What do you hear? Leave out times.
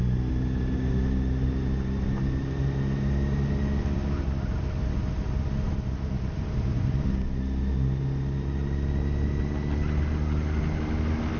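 Engine of the vehicle carrying the camera, heard onboard, pulling through the gears.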